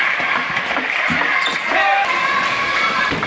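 Table tennis ball clicking off the table and bats in a rally, heard over a steady murmur of crowd voices in an arena.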